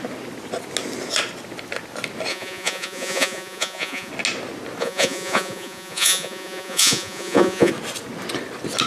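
Small metal clicks and taps of a revolver's crane and cylinder being handled and fitted back into the frame, scattered irregularly, with two sharper clicks about six seconds in.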